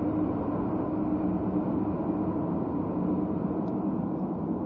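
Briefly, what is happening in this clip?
Twin turbofan engines of an RCAF CC-150 Polaris (Airbus A310) running at taxi power: a steady jet drone with a low hum that slowly fades as the aircraft taxis away.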